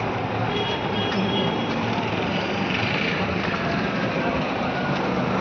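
Steady street traffic noise with vehicle engines running.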